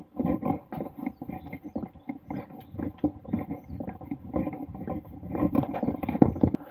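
Footsteps of a hiker walking on a wooden boardwalk: a run of irregular knocks and thuds, with a brief hiss near the start.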